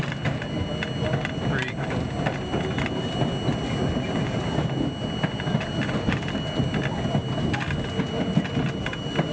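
Subway train running along an elevated steel structure, heard from inside the front car: a continuous low rumble of wheels on rail with frequent clicks and rattles, and a thin steady high tone running through it.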